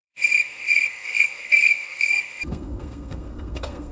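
A cricket chirping: five evenly spaced chirps, about two a second, that cut off abruptly a little past halfway. A low steady rumble follows.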